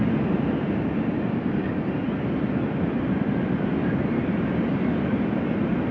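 Steady rushing wind, a loud even roar with no pitch to it.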